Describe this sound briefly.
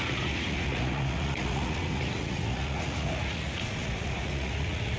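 Steady low motor hum over a haze of outdoor noise.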